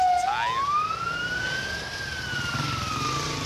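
A siren wailing: its pitch slides down, rises slowly to a peak about two seconds in, then falls again, over the low rumble of street traffic.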